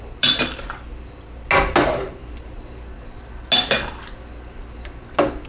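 Metal ladle clinking against a steel cooking pot and a metal canning funnel while hot relish is scooped into a jar: four sharp clinks about a second and a half apart, each ringing briefly.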